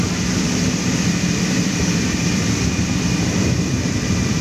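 Speedboat engine running steadily at cruising speed, a constant low drone, mixed with wind and water rushing past the moving boat.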